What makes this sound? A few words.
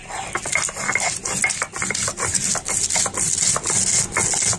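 grinding stone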